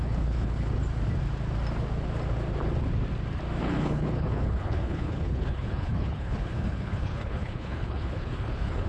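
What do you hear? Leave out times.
Wind buffeting the microphone over the steady low hum of a motorbike engine, riding along at an even pace.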